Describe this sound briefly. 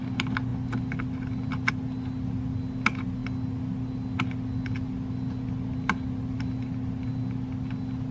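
Scattered light clicks and ticks from a keyboard circuit board being handled, at irregular times.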